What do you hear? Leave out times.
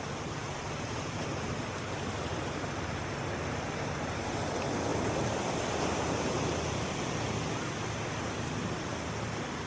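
Ocean surf washing onto a beach: a steady rush of noise that swells and eases.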